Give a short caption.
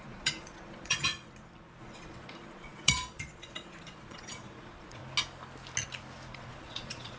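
Knives and forks clinking and scraping on dinner plates as people eat: many sharp clinks scattered throughout, with a few longer scrapes.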